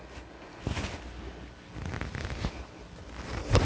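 Rustling and shuffling of a person moving about close to the microphone, with a few soft knocks, as a dropped card is picked up. A sharper knock comes near the end.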